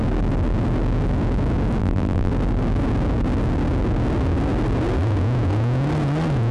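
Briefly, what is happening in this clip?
Several motorcycle engines running in a waiting group, loud and rough throughout.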